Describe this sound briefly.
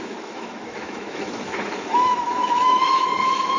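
LNER K4 steam locomotive No. 61994 The Great Marquess approaching with a train.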